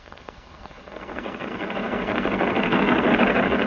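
A machine running with a rapid clatter, fading in and growing steadily louder.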